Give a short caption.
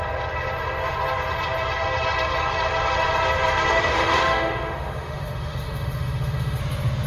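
A Norfolk Southern diesel freight locomotive approaches, sounding its air horn chord in three long blasts. The pitch drops as it passes. The diesel engines grow louder throughout, and after the last blast the locomotives and the rolling train rumble by.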